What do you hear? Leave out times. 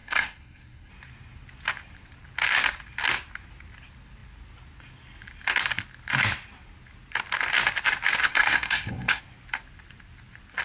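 Layers of a 3x3 speedcube being turned quickly by hand: sharp plastic clacks in irregular flurries.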